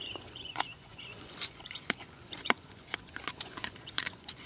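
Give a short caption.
Two dogs eating scraps from a wicker basket: irregular chewing and crunching clicks, with a small bird chirping faintly now and then.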